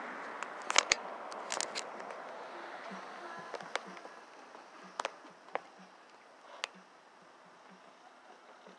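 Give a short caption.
Handling noise from a phone camera being swung and steadied: irregular sharp clicks and taps over a steady background noise that slowly fades away.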